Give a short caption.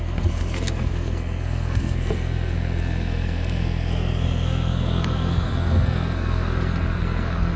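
Kubota L3901 compact tractor's diesel engine running steadily.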